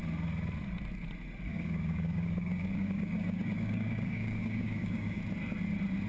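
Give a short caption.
Motorcycle engine running under way, heard from on board the bike, its note shifting in steps as the rider works the throttle and gears.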